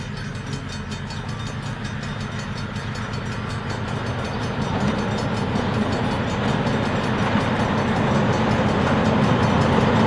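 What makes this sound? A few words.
train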